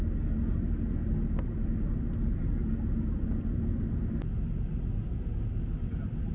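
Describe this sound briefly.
Steady low roar of jet engines and rushing air inside an airliner cabin, with a steady hum underneath, as the plane climbs out of the cloud.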